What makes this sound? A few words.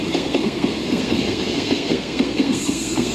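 freight train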